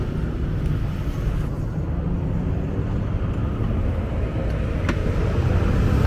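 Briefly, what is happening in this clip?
Road traffic on a busy multi-lane city road: a steady rumble of cars and motorbikes passing.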